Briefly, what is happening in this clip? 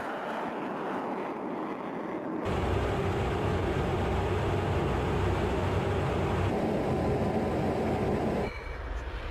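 Sukhoi Su-34's twin jet engines and airflow heard from inside the cockpit.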